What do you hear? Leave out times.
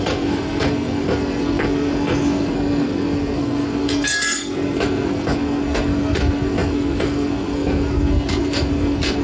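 Hand hammer beating a thin iron rod on a small steel anvil.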